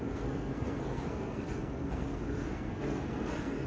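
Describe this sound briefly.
Vintage R1-9 subway train pulling out of the station. The wheels clatter over the rail joints.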